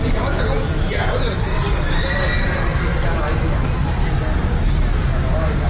Jieshou Park, Banqiao Dist., New Taipei City - walking in the Park
Walking through the park, sound of the birds, traffic sound, Child